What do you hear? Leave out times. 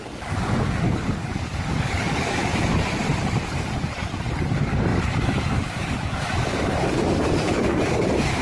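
Sea surf breaking and washing over rocks and shingle, swelling and falling back.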